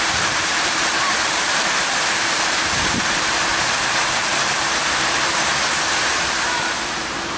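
Outdoor water-wall fountain, many spouts of water pouring into a stone basin: a steady rushing splash. Near the end it drops to a quieter outdoor background noise.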